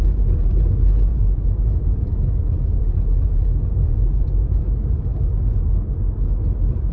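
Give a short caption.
Steady low rumble of a car driving along at an even pace: engine and tyre noise with no sudden changes.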